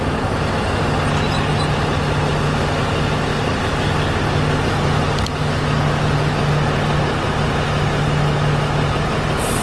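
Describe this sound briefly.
Oshkosh Striker airport crash-rescue truck's diesel engine running with a steady low drone, with short hisses of air from its air brakes a few times.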